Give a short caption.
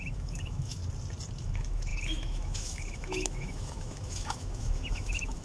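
Ducklings peeping faintly in short high chirps, repeated throughout, with light clicks and taps of bills pecking at corn on concrete.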